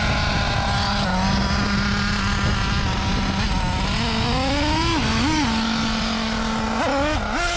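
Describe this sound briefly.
Nitro RC buggy engine idling on a steady high note.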